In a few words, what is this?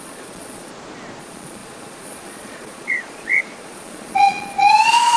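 steam whistle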